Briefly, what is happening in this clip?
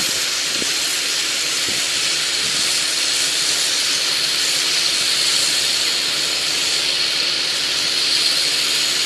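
Steady high hiss over a faint, even low hum from a tractor working far off across the field.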